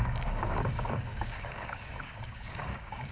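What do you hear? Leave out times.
Wind-driven chop rushing and splashing against a surfski's hull as it runs downwind, under a low rumble of strong wind on the microphone.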